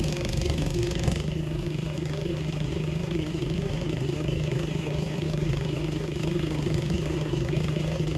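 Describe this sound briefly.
Boom lift's engine running steadily, its note changing a few times as the boom moves the basket.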